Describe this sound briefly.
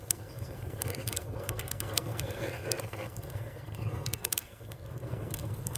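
Wood fire crackling, with irregular sharp pops and snaps over a steady low rumble.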